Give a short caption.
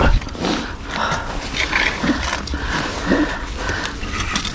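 Rusty scrap being pulled off a fishing magnet by gloved hands over a plastic bag: irregular metal clinks and plastic rustling.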